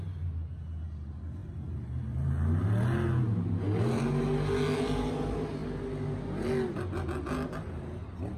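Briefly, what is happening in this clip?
Two monster trucks' supercharged V8 engines revving hard as they race, the pitch sweeping up and down as the drivers get on and off the throttle.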